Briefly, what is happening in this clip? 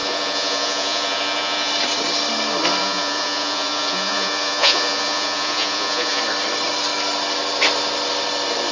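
Old Tinius Olsen universal testing machine humming steadily with several fixed pitches as it loads a wooden specimen in compression. A few sharp cracks come from the wood giving way under the rising load.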